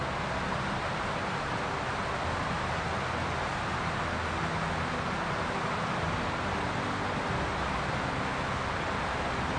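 Whitewater rapids of a mountain river rushing, a steady, even roar of water.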